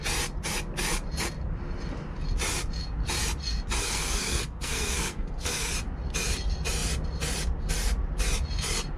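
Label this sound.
spray can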